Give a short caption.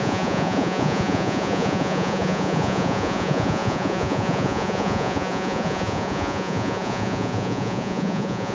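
Staten Island Ferry under way: a steady rushing wash of water and engine noise, with a faint low hum that comes and goes.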